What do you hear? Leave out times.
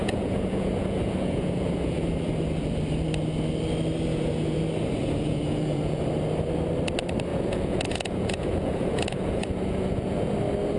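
Motorcycle cruising at speed.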